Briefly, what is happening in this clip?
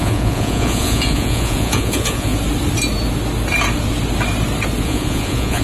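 Piranha 70-ton CNC hydraulic press brake running with a steady low hum, broken by scattered metallic clicks and clinks as parts are handled and bent in the dies.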